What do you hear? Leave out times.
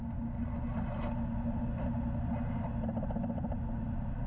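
A tank's engine running steadily with a low rumble and a steady hum.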